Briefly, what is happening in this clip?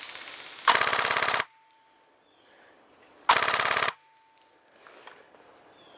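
Airsoft gun firing rapid full-auto bursts, three in all.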